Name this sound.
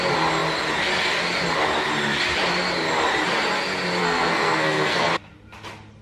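vacuum cleaner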